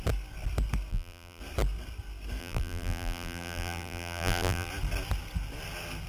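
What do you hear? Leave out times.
KTM dirt bike's engine revving up and down as it is ridden hard over rough ground, with sharp knocks and clatter from the bike hitting bumps. A heavy low wind rumble on the microphone runs under it.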